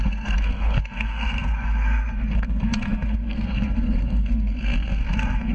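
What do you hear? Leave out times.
Mountain bike rolling fast down a dirt trail, heard from a rear-facing GoPro: heavy wind buffeting on the microphone over a steady rumble of the knobby rear tyre on dirt, with frequent small clicks and rattles from the bike.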